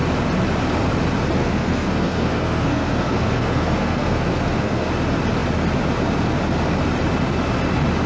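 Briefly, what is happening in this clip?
Muddy flash-flood torrent rushing, a loud, steady, unbroken rush of water.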